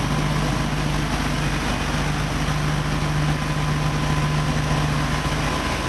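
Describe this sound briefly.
B-25 Mitchell bomber's twin radial engines droning steadily in cruising flight, heard from inside the airframe, with a deep steady hum.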